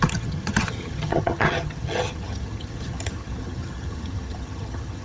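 Computer keyboard being typed on: a quick run of keystrokes, then one sharper keystroke about one and a half seconds in, followed by a few scattered clicks.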